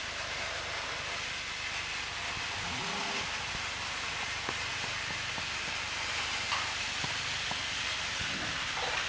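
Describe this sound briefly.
Motorized toy train running steadily, its small electric motor giving a continuous whirring hiss.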